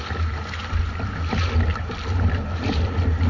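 Surfski paddling in choppy water: the paddle blades splash in and out with each stroke, regularly about once a second or faster, over water slapping the hull and wind rumbling on the microphone.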